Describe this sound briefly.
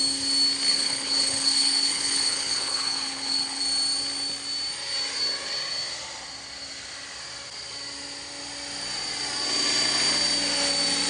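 Electric KDS Innova 550 RC helicopter on KBDD main blades running at flight speed: a steady rotor hum under a high motor-and-gear whine. It lifts off and flies back and forth, the sound swelling and fading several times as it passes.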